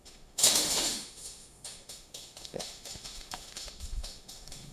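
A person drinking from a plastic bottle: a loud breathy sip or exhale about half a second in, then a run of small lip smacks and tongue clicks while tasting the drink.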